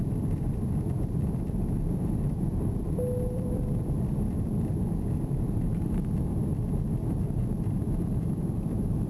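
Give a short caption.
Cabin noise of an Airbus A330-200 on takeoff, heard from a window seat behind the wing: the steady, loud, low rumble of the jet engines at takeoff thrust through the takeoff roll, liftoff and initial climb.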